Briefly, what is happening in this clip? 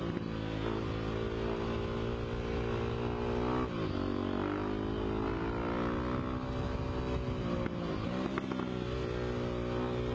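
Motorcycle engine running continuously.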